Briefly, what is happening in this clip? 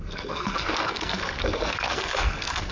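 Hooked redfish thrashing at the surface as it is scooped into a landing net.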